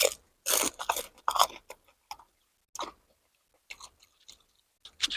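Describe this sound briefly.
Close-miked chewing of crisp pani puri.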